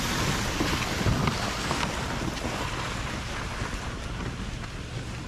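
Electric sled train dragging its towed plastic sleds over dry grass and crusted snow as it pulls away, a rushing scrape that slowly grows fainter. Wind buffets the microphone throughout.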